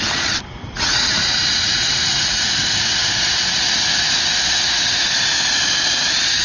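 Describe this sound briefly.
Ryobi cordless drill with a 7/16-inch bit boring a lead hole through asphalt shingles into the roof. It gives a brief burst.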